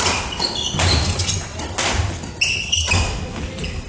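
Badminton rally: rackets striking the shuttlecock, four sharp hits about a second apart that echo in a large gym hall, with brief shoe squeaks on the wooden court between them.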